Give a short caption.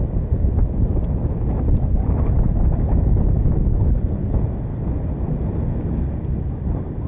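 Wind rumbling on the microphone aboard a moving pedal-drive fishing kayak, with water noise.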